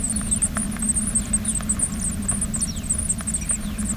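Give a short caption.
Blue tit nestlings giving high-pitched begging calls, a dense squeaky twittering that thins out as the brood settles after a feed, over a steady low hum.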